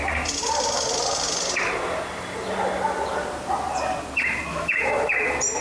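A songbird singing at night: a varied run of chirps and short falling whistles, with a fast high trill about half a second in and sharp high notes near the end.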